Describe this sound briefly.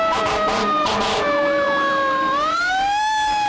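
Several fire engine sirens wailing at once, their pitches sliding up and down against each other.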